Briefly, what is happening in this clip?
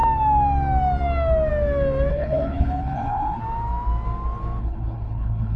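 Ambulance siren wailing.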